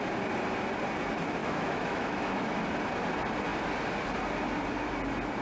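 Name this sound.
light rail train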